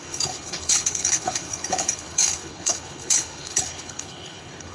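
Crumbly fresh chhena being mixed with sugar in a steel bowl: irregular sharp metallic clinks and light scrapes against the bowl, about five strong ones, stopping about four seconds in.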